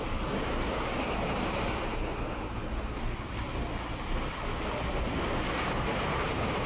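Small waves washing onto a pebble beach, swelling louder as wavelets break about a second in and again, more strongly, near the end.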